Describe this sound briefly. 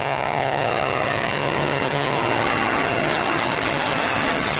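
Twin-engine jet airliner climbing out overhead after takeoff.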